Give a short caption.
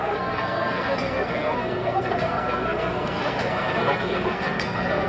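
Crowd of fans lining a walkway, a steady hubbub of many overlapping voices talking and calling out.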